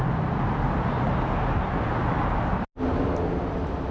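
Steady road traffic noise, loud and even, breaking off for an instant about three seconds in before it resumes.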